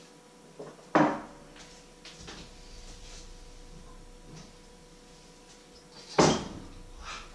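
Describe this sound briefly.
Kitchen handling sounds.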